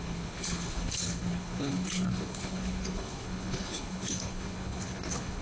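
Scattered dry crackles and clicks of salted snakehead fish being picked apart by hand, over a low steady hum.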